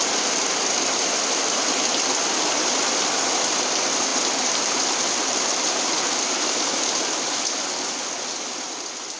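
Heavy rain pouring steadily, a dense even hiss, fading out over the last two seconds.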